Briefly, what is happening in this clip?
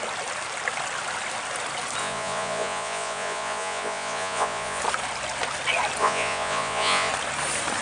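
Steady rush of a shallow stream over stones.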